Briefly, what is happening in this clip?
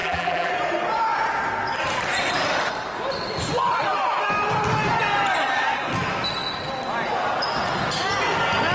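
Basketball being dribbled and bounced on a hardwood gym floor during a game, with repeated sharp bounces. Players and spectators are shouting and talking over it, but no words are clear.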